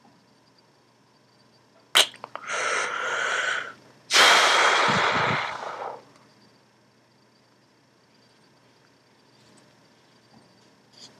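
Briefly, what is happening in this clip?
A person's loud breath noise through the nose and mouth, like a sneeze.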